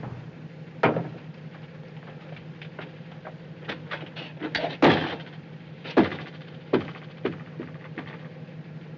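Handling noises in a small room: scattered knocks and clinks over a steady low hum. The sharpest come about a second and a half, five and six seconds in.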